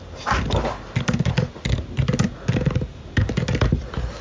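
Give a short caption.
Computer keyboard typing in several short runs of keystrokes, with pauses between them.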